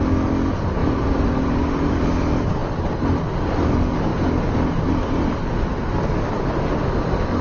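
Suzuki Gixxer SF 250's single-cylinder engine running hard while the motorcycle is ridden at speed, with heavy wind rumble on the microphone. A steady engine tone holds for about three seconds, then comes and goes in short pieces.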